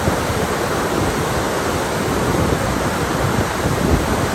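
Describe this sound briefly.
Nevada Fall and the Merced River rapids below it running at heavy spring snowmelt flow: a steady roar of falling and churning whitewater, with gusts of wind on the microphone adding a low rumble.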